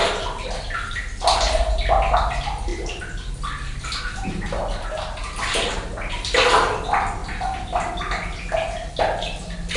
Meyersche Stollen, Aarau, Schweiz - Water in Meyersche Stollen
First recording of the water in the Meyersche Stollen, binaural.